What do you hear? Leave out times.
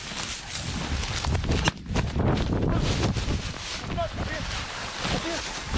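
Wind buffeting the microphone of a GoPro harnessed on a German shorthaired pointer, with dry grass swishing and scraping against the camera as the dog pushes through tall cover.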